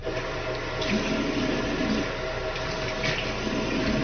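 Water running steadily from a tap into a sink, turned on just after the start.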